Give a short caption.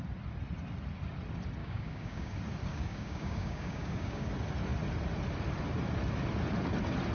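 BR Class 14 diesel-hydraulic locomotive D9521 runs slowly past close by.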